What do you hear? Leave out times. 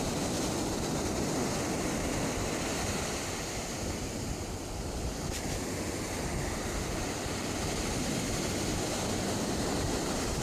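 Ocean surf and wind.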